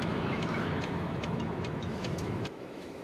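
Car cabin noise: a steady low rumble of engine and road, which drops away sharply about two and a half seconds in.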